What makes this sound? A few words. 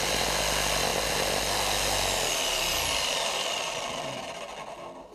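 jigsaw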